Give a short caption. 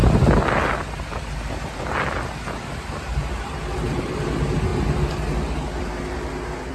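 Vintage box window fan with a thermostat control running: a steady motor hum under a low rush of moving air.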